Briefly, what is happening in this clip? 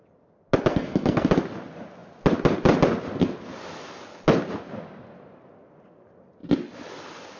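Wolff Universe firework shots going off: two quick volleys of sharp bangs.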